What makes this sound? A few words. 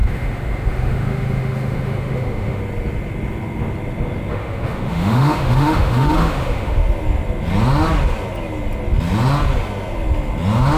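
engine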